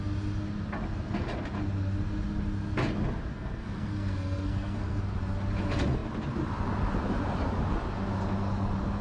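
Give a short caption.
Komatsu PC220LC excavator's diesel engine running and changing pitch as the hydraulics work the boom, with scattered sharp clanks and knocks from the bucket and machinery throughout.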